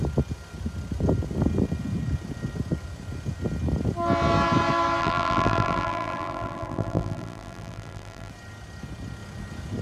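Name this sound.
locomotive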